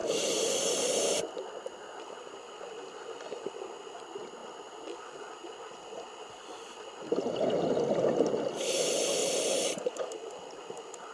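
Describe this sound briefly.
Scuba diver breathing through a regulator.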